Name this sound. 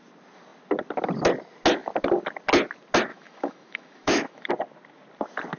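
gunshot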